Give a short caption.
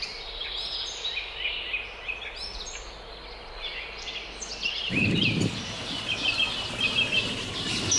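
Wild birds chirping and calling in many short, sharp notes over a steady faint hiss of the outdoors.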